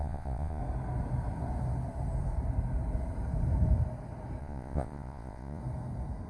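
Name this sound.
electric train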